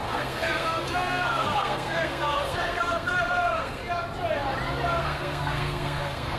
中山市場, Taiping Dist., Taichung City - noisy traditional market
Very noisy traditional market, traffic sound, vendors peddling, Binaural recordings, Sony PCM D100+ Soundman OKM II